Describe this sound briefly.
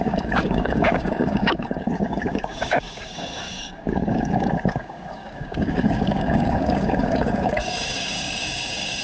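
Scuba diver breathing through a regulator underwater.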